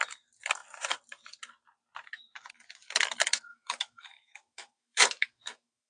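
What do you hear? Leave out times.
Crimped-edge wrapper packet being torn open and unwrapped by hand.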